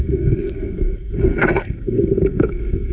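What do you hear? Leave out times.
Muffled underwater river current rushing, heard from a submerged camera, with scattered clicks and knocks as a gold-sniping tool pries and scrapes among gravel and stones on the riverbed.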